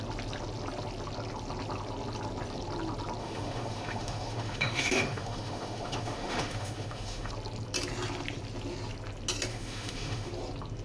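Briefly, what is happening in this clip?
Curry gravy bubbling at a steady simmer in a karahi, with a metal ladle knocking against the pan a few times while stirring.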